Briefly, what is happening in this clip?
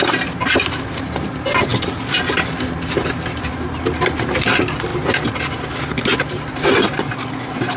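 Tin snips cutting the thin sheet-metal casing of a gas meter, with irregular sharp snips and metallic clinks as metal and tools are handled.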